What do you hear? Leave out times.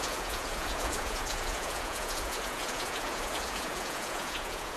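Hot-spring water pouring off a rock ledge and spattering on rocks, a dense steady hiss like heavy rain.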